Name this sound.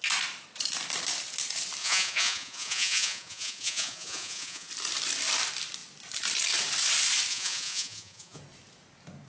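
shrink-wrap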